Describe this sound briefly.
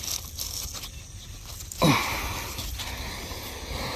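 Zucchini plant leaves and vine rustling and tearing as a zucchini is picked by hand.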